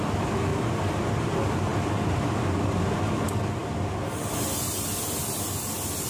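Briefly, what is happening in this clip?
Paint booth ventilation running steadily with a low hum.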